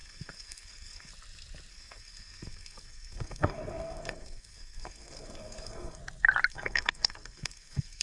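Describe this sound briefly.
Underwater sound picked up by a camera in its housing: muffled water movement with scattered clicks and knocks.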